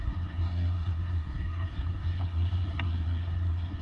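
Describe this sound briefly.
A sailboat's inboard engine running steadily with a low drone.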